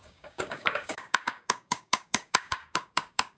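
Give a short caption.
Pallet boards knocking and clattering as they are handled and laid down on a concrete floor.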